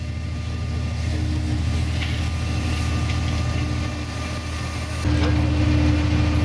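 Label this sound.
engine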